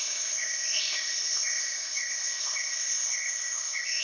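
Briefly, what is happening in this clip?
Garden songbirds singing and calling over a steady high hiss.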